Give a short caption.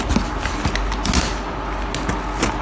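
A cardboard shipping box being handled: paper and packing tape rustling as they are peeled off, broken by a few sharp clicks and knocks.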